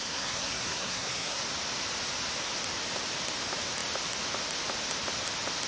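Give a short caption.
Steady, loud rushing of flowing river water.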